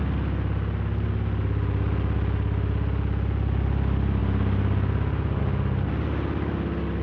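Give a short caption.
Propeller aircraft engines droning steadily, a low continuous hum with a slightly wavering pitch.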